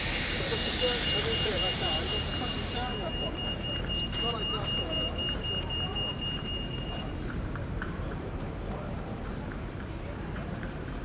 Soundscapes > Urban
Cardiff - Walking Through Town, Towards Womanby St 01
Cardiff, City, Citycentre, urban, fieldrecording